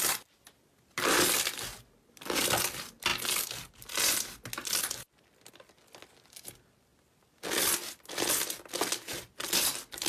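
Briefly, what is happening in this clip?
Hands squeezing and pressing slime, giving dense, crinkly crackling.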